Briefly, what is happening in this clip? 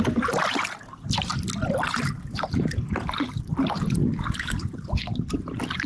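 Kayak paddle strokes.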